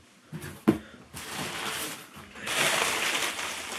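Two sharp knocks about half a second apart, then paper wrapping rustling and crinkling as it is pulled off a glass decanter, louder in the second half.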